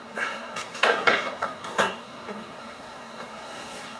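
Metallic clanks and clinks from a steel bench vise being worked to close on a battery cell, the loudest few coming between about one and two seconds in.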